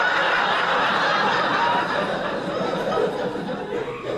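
A club audience laughing loudly together, the laughter easing off about halfway through.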